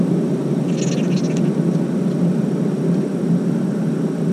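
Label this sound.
outdoor ambience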